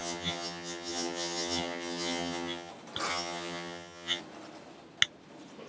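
Silver teapots and jugs rattling and clinking against each other on a serving tray as it is carried, with two sharper ringing clinks a little after three and a half seconds in and again a second later.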